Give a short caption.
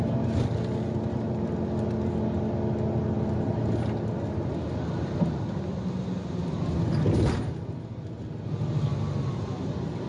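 A 2012 NABI 416.15 transit bus under way, its diesel engine running and shifting in pitch as the bus speeds up and slows. A few sharp knocks and rattles from the bus body come through.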